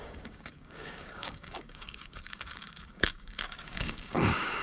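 Close handling noises from rebaiting a fishing hook by hand: scattered small crinkles and clicks, with one sharp click about three seconds in and a brief rush of noise near the end.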